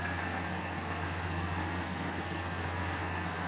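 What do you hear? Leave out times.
Stone flour mill (atta chakki) plant running steadily: belt-driven stone grinding mills and their electric motors making a constant low hum under a dense mechanical rush.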